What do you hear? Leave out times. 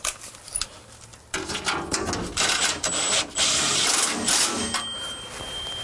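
Makita 18V cordless impact driver running 10 mm bolts into an aluminium underbody shield: a few light clicks.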